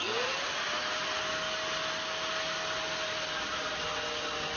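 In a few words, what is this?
grinder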